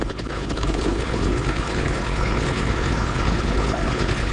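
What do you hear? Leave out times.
Small gasoline engine of a log splitter running steadily, driving the hydraulic pump.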